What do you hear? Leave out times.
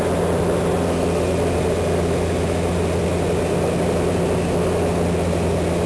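De Havilland Canada DHC-2 Turbo Beaver's Pratt & Whitney PT6A turboprop engine and propeller running steadily at constant power: an even drone with a faint high whine.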